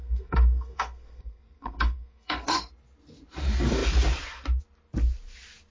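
Workbench handling noises: a string of sharp metal clicks and clinks as a knife is handled in a steel bench vise. After that comes about a second of rustling, then a few dull thumps.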